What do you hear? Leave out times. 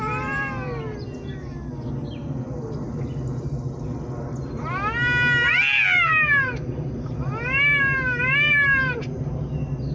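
Cats yowling in a face-off: three long, wavering, drawn-out caterwauls.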